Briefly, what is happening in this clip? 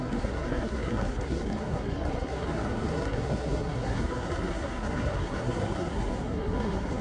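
Steady, loud wind noise buffeting a handlebar-mounted camera's microphone as a road bike descends at speed, with a faint steady whine underneath.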